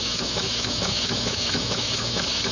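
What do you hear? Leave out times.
A homemade compressed-air ram engine running steadily: a constant hiss of air exhausting through its valve blocks over a rapid mechanical clatter of the slapper and valve linkage. The valve arm is bumping against a finger held as a makeshift stop against over-travel, which keeps it running.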